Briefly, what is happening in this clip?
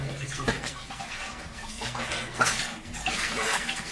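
Muddy water in a flooded cave passage sloshing and splashing irregularly, stirred by a caver diving under it.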